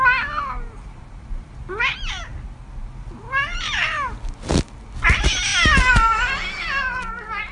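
Ginger cat meowing four times, the first three calls short and the last one long and wavering in pitch. A single knock comes just before the last call.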